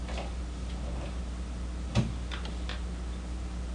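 Steady low room hum with a few scattered small clicks and taps, the loudest a single knock about two seconds in: small handling noises at a meeting table.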